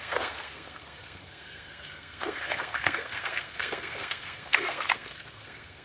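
Water splashing in bursts as large fish thrash while being grabbed by hand in shallow canal water, the busiest splashing about two to four and a half seconds in, over a steady background of flowing water.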